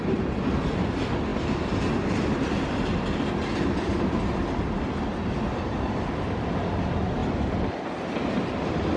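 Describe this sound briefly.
Freight train of tank cars and covered hopper cars rolling past: a steady rumble and clatter of steel wheels on the rails.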